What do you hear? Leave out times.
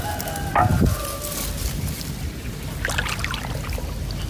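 Hands splashing and sloshing in shallow water, with dripping and a few sharp clicks as snails are picked out and dropped into a plastic bucket.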